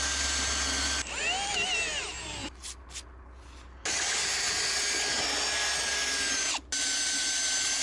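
Milwaukee M18 cordless drill boring into a timber with a large auger bit, running in bursts that stop and start as the bit struggles. The bit is cutting poorly, which the driller puts down to not having sharpened it enough.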